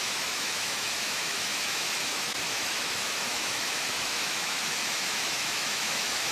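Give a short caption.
Heavy hail and rain falling hard onto the ground, a dense, steady hiss with no single strikes standing out.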